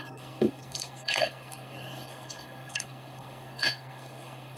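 Trading cards in clear rigid plastic holders being handled: a few light plastic clicks and a short rustle in the first second and a half, then one sharper click near four seconds in as a plastic case is set down.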